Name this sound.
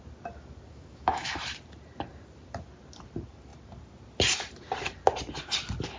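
spatula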